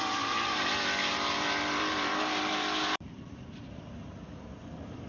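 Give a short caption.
Street cars accelerating hard down a drag strip in roll races, their engine notes climbing in pitch again and again as they pull through the gears.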